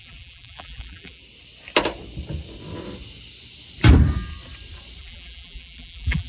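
Three thuds of car bodywork being shut or knocked, the loudest a heavy slam about three and a half seconds in, over the steady chirping of crickets.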